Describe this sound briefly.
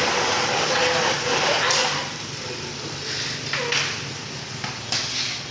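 Small plastic stools scraping across a tiled floor as a toddler pushes them.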